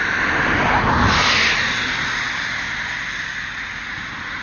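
An outdoor rush of noise that swells about a second in and fades again over the next two seconds.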